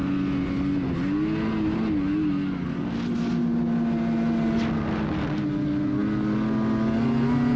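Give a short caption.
Snowmobile engine running under way, its pitch rising and falling with the throttle. The machine is new and still in its break-in period.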